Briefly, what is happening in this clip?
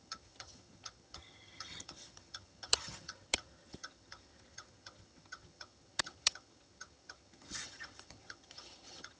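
Ansonia crystal regulator clock, about 1905, ticking steadily from its brass movement as the pendulum swings, with a few louder clicks now and then.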